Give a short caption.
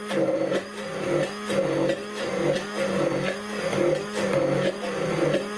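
Electric immersion blender running in a glass jar of oil and egg, emulsifying it into mayonnaise.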